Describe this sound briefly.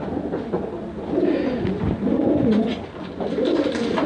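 Racing pigeons cooing on and off in low, soft coos.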